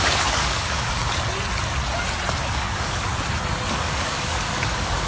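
Steady rush of water in a pond: a swimmer's splashing strokes mixed with the spray of a pond fountain, over a low rumble.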